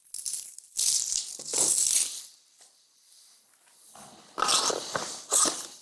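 Cardboard trading-card hobby box being opened by hand: a few short scraping, tearing noises of cardboard as the lid flap is worked loose and pulled up, in two pairs, one a little after half a second in and one about four and a half seconds in.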